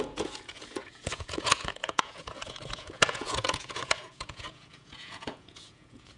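Clear plastic packaging crinkling and rustling as it is handled and pulled at, with scattered sharp snaps and clicks. It grows quieter in the last couple of seconds.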